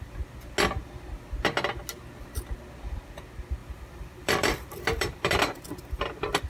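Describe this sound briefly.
Ear of sweet corn roasting directly on an electric stove's coil burner.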